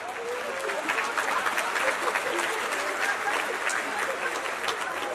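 Audience applauding, many hands clapping densely with a few voices mixed in.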